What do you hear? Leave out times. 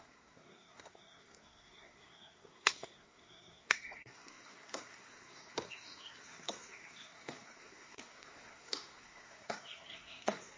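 Knife and meat cleaver cutting raw lamb ribs on a stone.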